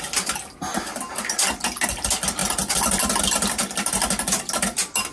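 Wire whisk beating an egg in a small glass bowl, its wires clicking rapidly and steadily against the glass.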